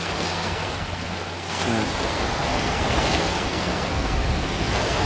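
Ocean surf washing in, with wind buffeting the microphone as a low rumble.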